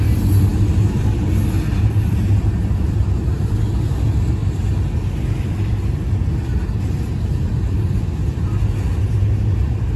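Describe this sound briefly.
Covered grain hopper cars of a freight train rolling past: a steady, continuous rumble of steel wheels on the rails.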